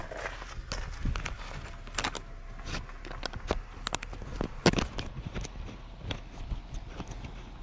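Irregular clicks, knocks and crunches of a body-worn action camera being handled while feet shift on gravel, with one sharper knock about four and a half seconds in.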